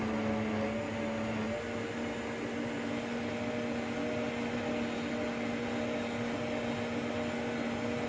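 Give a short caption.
Biolomix 2200 W blender.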